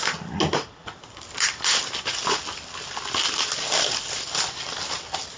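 Plastic shrink wrap being torn and peeled off a Blu-ray case, crinkling, with scattered clicks at first and one sharp snap about one and a half seconds in.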